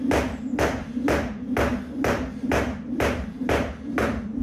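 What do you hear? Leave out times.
Jump rope skipping.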